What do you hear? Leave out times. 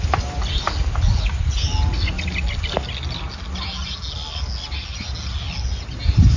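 Wind rumbling on the microphone over birds chirping and a steady high insect drone, with a few sharp snaps.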